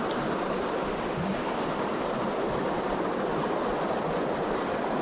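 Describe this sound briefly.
River water rushing over rocks, with a steady high-pitched chorus of cicadas over it.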